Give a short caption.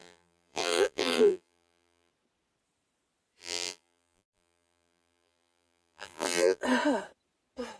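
A person coughing in two bouts, each a quick run of harsh coughs.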